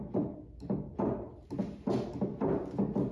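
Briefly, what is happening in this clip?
Plywood parts of a homemade golf ball dispenser knocking and clacking as its lever mechanism and panels are handled.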